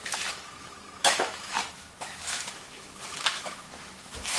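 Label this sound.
footsteps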